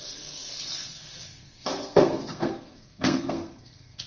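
Kitchen tap running into a sink, the water stopping about one and a half seconds in. Then dishes and a plastic bowl clatter and knock several times as they are washed and handled.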